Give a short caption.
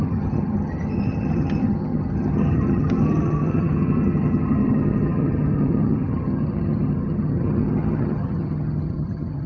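Bus engine and drivetrain droning while the bus is moving, heard from inside the passenger saloon.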